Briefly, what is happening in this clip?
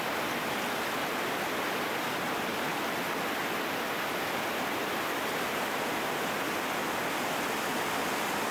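Steady rush of the Bull Sluice whitewater rapid on the Chattooga River, water pouring over and around big boulders.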